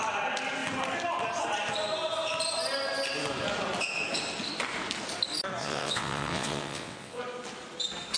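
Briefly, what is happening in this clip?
Sounds of a basketball game in an echoing gymnasium: indistinct, overlapping players' voices and the ball bouncing on the hardwood floor.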